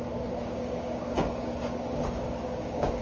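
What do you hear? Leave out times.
Steady electrical hum with fixed low tones.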